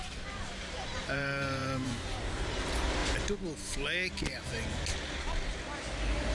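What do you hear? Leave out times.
Street ambience: a steady low rumble of traffic.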